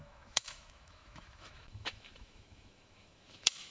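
Film clapperboard sticks snapping shut, three sharp claps about a second and a half apart, the first and last the loudest.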